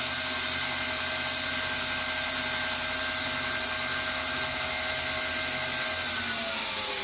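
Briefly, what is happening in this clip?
Belt grinder with a small-wheels attachment running with no workpiece.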